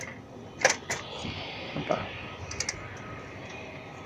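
Footsteps going up stairs: a few sharp taps in the first second or so, then a few lighter ones near the three-second mark.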